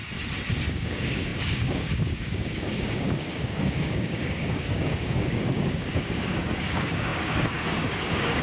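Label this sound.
steam locomotive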